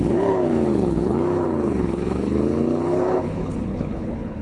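A vehicle engine revving: its pitch rises and falls twice, then it fades out about three and a half seconds in.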